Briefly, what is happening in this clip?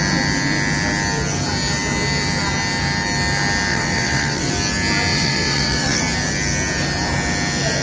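Cordless electric pet hair clipper buzzing steadily as it cuts through a Scottish terrier's coat on the neck and chest.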